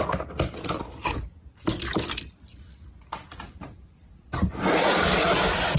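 Handling noise: a run of sharp clicks and knocks, then a pause, then about a second and a half of loud rustling and scraping near the end as a hand brushes close over the phone's microphone.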